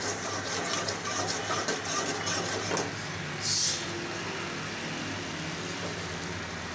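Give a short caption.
Steel ladle stirring mutton and masala gravy in a metal pot over the fire.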